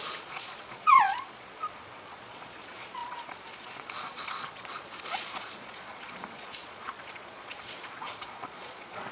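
Twelve-day-old Shih Tzu puppies at their mother: one puppy gives a short squeal that falls in pitch about a second in, with a few fainter squeaks, and soft scattered clicks and rustles as they nurse.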